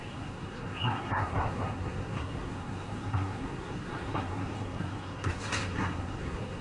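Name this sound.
RC excavator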